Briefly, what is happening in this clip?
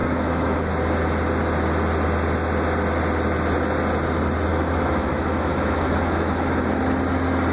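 Steady engine hum and road noise of a vehicle driving along a highway.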